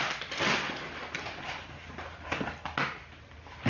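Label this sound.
paper bag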